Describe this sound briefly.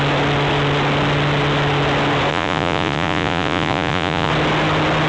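Two-stroke .46 glow (nitro) engine of a Swift 40 RC plane running steadily at high throttle, heard from a camera on the wing.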